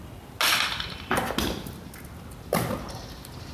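Hard jai alai pelota in a rally, striking the fronton wall and court floor and meeting the wicker cestas: four sharp cracks with a short echo, the first (about half a second in) and the last (about two and a half seconds in) the loudest.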